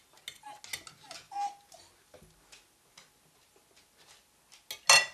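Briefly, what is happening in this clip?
A fork and fingers clinking, tapping and scraping on porcelain plates as zucchini slices are dipped in beaten egg and pressed into breadcrumbs. Irregular light clinks, with a few sharper knocks now and then.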